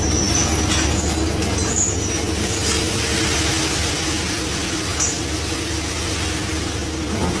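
Steady drone of a scallop dredger's engine and deck machinery, with a few light clicks of scallop shells being raked and sorted on the deck.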